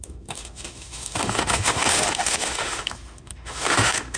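Kraft paper bag crinkling and rustling as a hand pulls it out of a cardboard box. The rustling is loudest from about one and a half seconds in to three seconds, with another short burst near the end.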